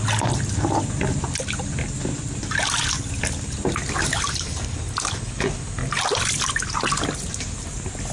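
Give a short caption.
Water dripping, trickling and splashing around a small wooden canoe being paddled through a weedy swamp, in many short irregular splashes.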